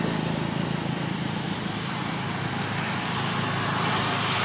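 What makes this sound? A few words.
vehicle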